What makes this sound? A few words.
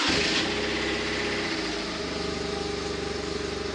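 motorcycle engine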